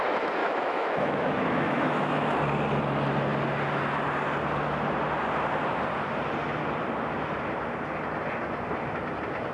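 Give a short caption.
Continuous steam train running noise, rumbling and rattling, that changes abruptly a few times.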